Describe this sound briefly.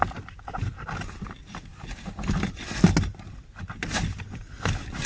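Handling noise of a plastic wiring connector being fumbled by feel onto the blower motor's final stage resistor behind a dashboard: irregular clicks, taps and rustling of the wiring loom.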